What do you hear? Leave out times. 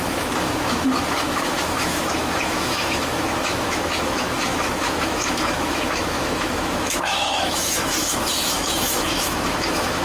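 Someone quietly eating spicy braised beef ribs: soft handling sounds with scattered sharp clicks of utensils.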